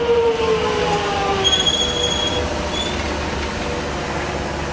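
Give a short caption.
Melbourne Metro electric suburban train slowing into a station: several falling tones from its traction motors whine down in pitch as it brakes, over a steady rumble of wheels on rail.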